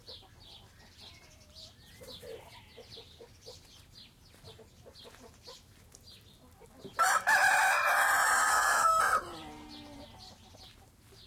farm rooster duck birds 210410 0063
recording at a farm with lots of animals